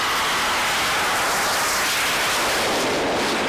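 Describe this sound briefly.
RC jet's model gas-turbine engine at full power for takeoff and climb-out: a loud steady rush with a high whine.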